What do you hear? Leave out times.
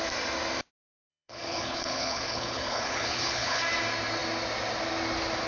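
Steady engine drone with a constant low hum.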